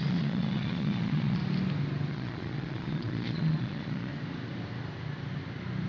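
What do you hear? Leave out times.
A low, steady engine hum of a motor vehicle running in the background.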